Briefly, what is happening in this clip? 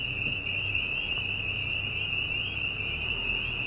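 A dense chorus of spring peepers, many high peeping calls overlapping without pause, over a low steady drone from a gas-well drilling rig.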